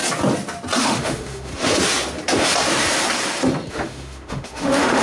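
Cardboard box being opened and handled, its flaps scraping and rustling, with several knocks as a steel material clamp is slid out onto a wooden table.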